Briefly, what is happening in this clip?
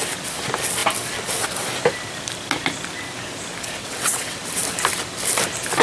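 Chip brush spreading fiberglass resin onto fleece fabric: quiet, soft brushing and dabbing strokes, with a few sharp taps scattered through.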